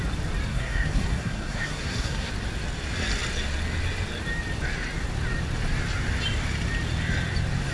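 Taxi engine and road rumble heard from inside the moving car's cabin in city traffic, steady and low, with faint scattered higher street sounds over it.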